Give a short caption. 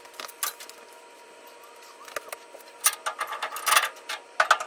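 Scattered metallic clinks, rattles and knocks of tools and mounting hardware as coilover shock absorbers are fitted into a VW Bug's rear suspension, in irregular clusters with short quiet spells between.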